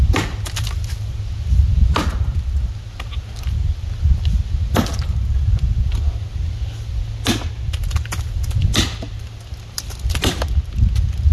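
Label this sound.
axe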